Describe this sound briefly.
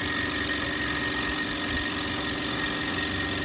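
Scroll saw running steadily with its motor hum, its blade cutting through a small wooden block in three louder stretches, with quieter running between them as the piece is turned.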